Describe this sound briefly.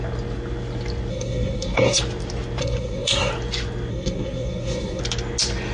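Eating and handling noises: a few sharp clicks and knocks from a plastic fork working at chicken on a paper plate.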